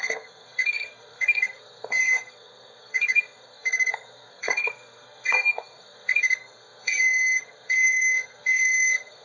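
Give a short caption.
Arduino blue box sending CCITT No. 4 (SS4) digit signals through a telephone earpiece: each keypress gives a short group of beeps near 2 kHz, where the 2040 Hz and 2400 Hz tones code the four binary bits of the digit.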